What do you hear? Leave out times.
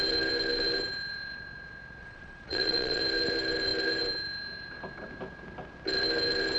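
A candlestick telephone's rotary dial clicks through several numbers in quick trains of clicks.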